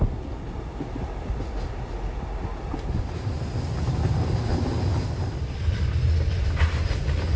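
Passenger train running along the track, heard from inside the carriage: a steady rumble of wheels on rails that grows louder, with a sharp knock at the start, a thin high wheel squeal for a few seconds midway and a few clicks near the end.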